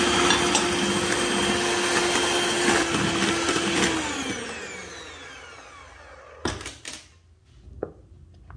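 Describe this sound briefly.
Electric hand mixer whipping egg whites and sugar into meringue in a glass bowl.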